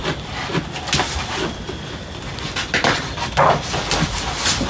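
Soft rustling and light clicks from a picture book's paper pages being handled and turned, a little louder a few seconds in.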